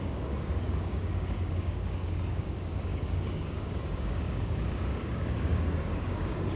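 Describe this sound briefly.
Steady road traffic rumble from passing vehicles.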